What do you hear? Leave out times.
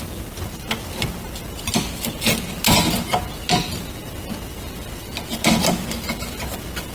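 Irregular metallic clicks and knocks of hand work at a 2001 VW Golf's rear brake caliper as the parking-brake cable end is unhooked from the caliper's lever.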